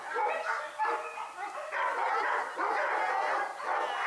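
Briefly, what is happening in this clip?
Dogs barking over and over, faint.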